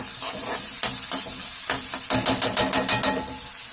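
Chopped onions and green chillies sizzling in oil in a kadhai as they are sautéed, while a metal spatula stirs and scrapes against the pan. The scraping clicks come thick and fast for about a second in the second half.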